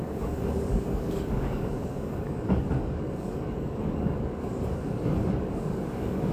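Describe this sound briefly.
Keisei 3600 series electric train (set 3668F) running, with a steady rumble of wheels on rail and some clacking over rail joints.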